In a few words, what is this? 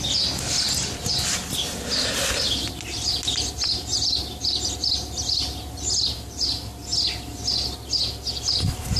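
bird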